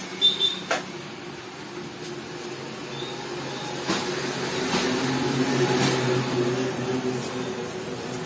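Bajaj Pulsar NS125's single-cylinder engine running steadily, with a few sharp clicks near the start and again around three and a half to four and a half seconds in. It grows louder for a couple of seconds past the middle, then settles back.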